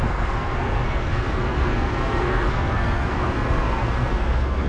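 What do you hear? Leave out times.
City street traffic heard from a moving bicycle: the steady rumble of car and motorbike engines running and passing.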